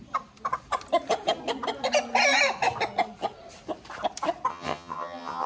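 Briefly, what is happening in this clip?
Chickens clucking and squawking as they are caught and held, in many short calls.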